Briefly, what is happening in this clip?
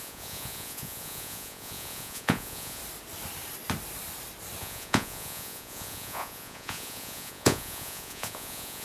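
Hand ink roller rolled back and forth over a lithographic stone to ink the image, a steady tacky hiss.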